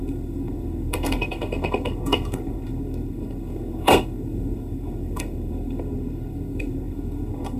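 Small plastic clicks as the jointed excavator arm of a 1/35 scale plastic model is moved by hand. A run of quick light clicks comes between about a half and two seconds in, then one sharp click about three and a half seconds in, the loudest. A faint steady hum runs underneath.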